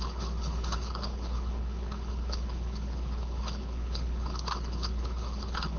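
Scattered light clicks and taps, a few sharper than the rest, over a steady low hum.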